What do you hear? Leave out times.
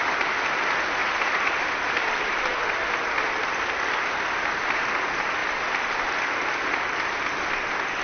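Audience applause. The last sung chord dies away in the reverb.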